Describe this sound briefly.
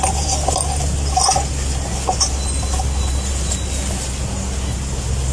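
Dachshund digging in spilled potting soil beside a toppled terracotta pot: faint, scattered scratches and clicks over a low steady hum.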